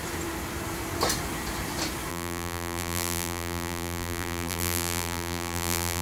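Battered bananas deep-frying in a large wok of hot oil, sizzling, with a few sharp clinks of metal utensils, the first about a second in, over a steady low rumble.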